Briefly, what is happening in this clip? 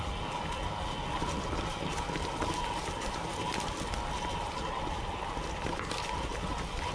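Mountain bike rolling down a dirt forest singletrack: tyres on dirt and roots.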